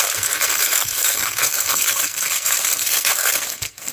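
Crinkly packaging from a diamond painting kit being handled, a busy run of crackles and rustles.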